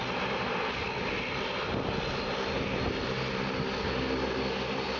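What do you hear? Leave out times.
Dash 8-Q400's Pratt & Whitney PW150A turboprop engines running steadily with the propellers turning, a thin high whine riding over the engine and propeller noise.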